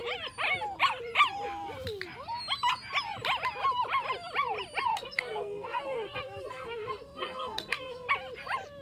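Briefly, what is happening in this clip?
Eight-week-old puppy whining and yelping in high-pitched cries that rise and fall, almost without a break.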